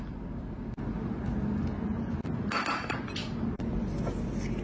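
Hard snail shells clinking against one another and the stone board as the giant land snails are handled. There are two sharp clicks close together about two and a half seconds in, then a softer one, over a steady low hum.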